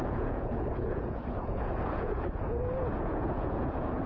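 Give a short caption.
Whitewater rushing and splashing against a surfboard's nose as it rides through the surf, heard at a board-mounted camera, with wind buffeting the microphone.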